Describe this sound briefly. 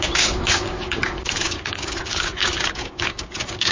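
Aerosol spray-paint can hissing in a series of short sprays.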